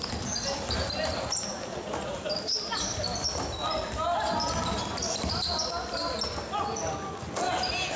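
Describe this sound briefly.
Basketball bouncing on a hardwood gym floor during play, with players and spectators calling out, echoing in the hall.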